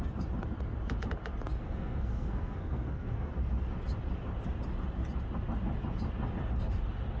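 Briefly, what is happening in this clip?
Steady low rumble of road and tyre noise with the engine underneath, heard from inside a moving vehicle's cabin at road speed.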